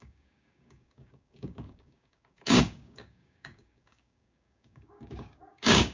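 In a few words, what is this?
impact wrench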